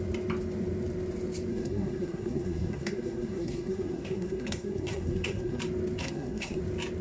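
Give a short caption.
Oil sizzling and bubbling around rolls deep-frying in a pan, while a spatula scrapes and clicks against a wok as rice is stirred.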